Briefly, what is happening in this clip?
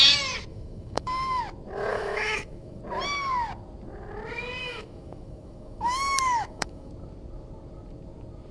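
Kitten mewing.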